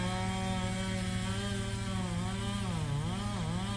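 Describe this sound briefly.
Chainsaw cutting into a pine trunk, its engine pitch dipping and recovering again and again as the bar bogs under load in the cut.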